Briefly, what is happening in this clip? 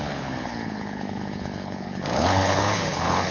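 Two-stroke petrol chainsaw cutting wood, its engine pitch wavering under load.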